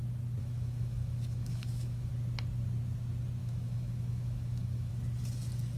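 A steady low hum, with a few faint ticks and light scratching of a Sharpie felt-tip pen drawing on paper.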